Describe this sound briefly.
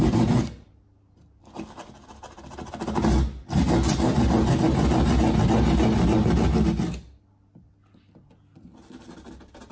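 Plasterboard (gyprock) saw cutting through a plasterboard wall with quick back-and-forth strokes.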